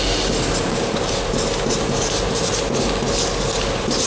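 Felt-tip marker writing on a paper card on a flip-chart board: faint, short scratching strokes one after another.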